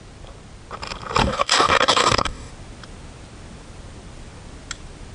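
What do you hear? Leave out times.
Underwater camera housing shifting on the gravel riverbed.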